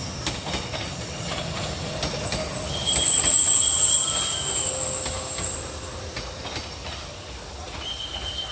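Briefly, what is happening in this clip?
Passenger train coaches rolling slowly along the platform with a low rumble that gradually fades as the train brakes to a stop.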